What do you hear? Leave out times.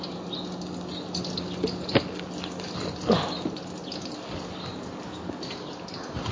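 Cooking oil poured from a plastic bottle into a hot iron karai on a gas burner: a faint trickle and sizzle, with a few light clinks and knocks as the bottle and dishes are set down.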